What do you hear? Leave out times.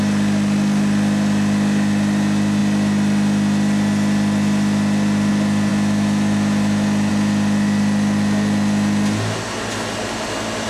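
Honda EX5500 super-silent generator running.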